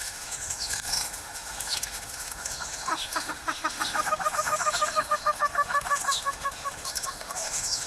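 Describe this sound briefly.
Small water spout trickling steadily into a stone bird bath, with short high chirps of small birds such as house sparrows.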